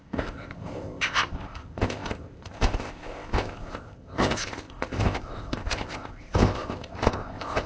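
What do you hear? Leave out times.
Footsteps and shifting weight on a split-bamboo slat floor.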